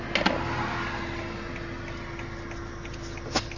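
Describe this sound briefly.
Inside an idling vehicle.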